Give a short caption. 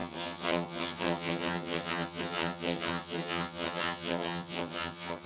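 Handsaw cutting through a wooden board along a joint in quick, even back-and-forth strokes.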